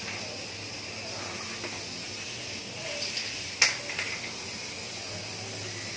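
Steady hiss, with a sharp click about three and a half seconds in and a few lighter clicks and taps around it, as an aerosol spray can of clear coat is handled.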